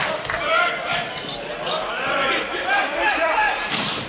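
Volleyball being struck during a rally: a sharp hit right at the start as the jump serve is struck, lighter ball contacts through the middle, and a louder hit near the end as the ball is spiked at the block.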